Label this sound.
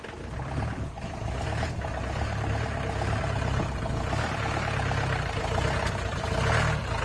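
jeep engine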